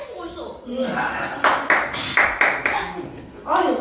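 About five sharp, separate hand claps around the middle, with someone talking through them.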